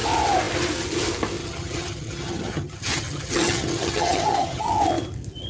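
A dove cooing, one phrase of arched coos near the start and another about four and a half seconds in, over the rustle and knocks of raw chicken pieces being handled in a plastic-lined bucket and tub.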